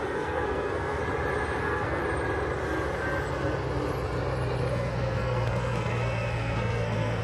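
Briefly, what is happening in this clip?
Heavy truck's engine running as it drives along a dirt road.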